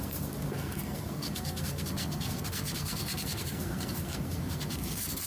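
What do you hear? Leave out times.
Graphite pencil drawing on sketchbook paper: a run of short, irregular scratching strokes, over a steady low room hum.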